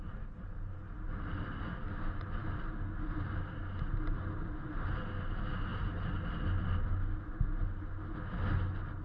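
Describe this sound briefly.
Steady wind and road noise from riding an Inmotion V8 electric unicycle across asphalt.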